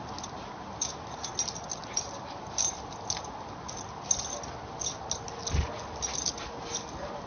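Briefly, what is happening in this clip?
Deep snow crunching underfoot.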